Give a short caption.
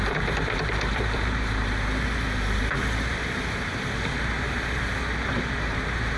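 Backhoe loader's diesel engine running steadily as it works the backhoe arm.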